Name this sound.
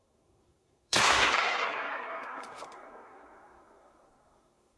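rifle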